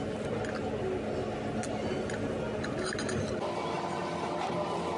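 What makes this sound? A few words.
cutlery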